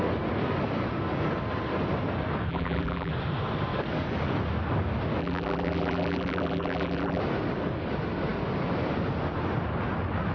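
Steady, loud rushing of strong storm wind near a large tornado, with no let-up or change in level.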